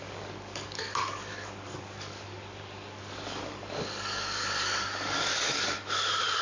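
A person breathing audibly through the nose: a long breath building up, a brief pause, then a short breath with a faint whistle. A small sharp click comes about half a second in.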